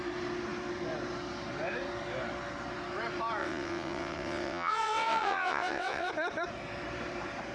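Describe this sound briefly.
People's voices and laughter over a steady machine hum and background noise.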